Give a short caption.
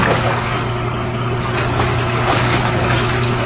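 Water splashing and churning as a person thrashes in it.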